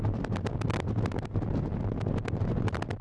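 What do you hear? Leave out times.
Jet engines of a twin-engine widebody airliner climbing out after takeoff, heard as a steady low rumble. Heavy wind buffets the microphone, with frequent short sharp pops throughout.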